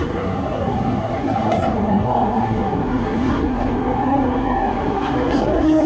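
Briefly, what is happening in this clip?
Traction motors and VVVF inverter of a JR 209 series 0 electric train motor car, heard from on board.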